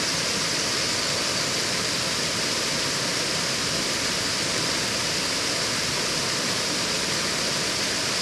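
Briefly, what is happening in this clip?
A small waterfall pouring steadily over a low stone ledge into a shallow stream.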